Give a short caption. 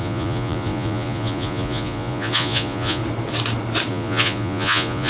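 Handled stainless steel mesh sieve being shaken to sift cake flour into a bowl.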